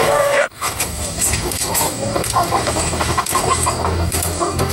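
Chickens clucking faintly in short, repeated calls. The sound drops out for a moment just under half a second in.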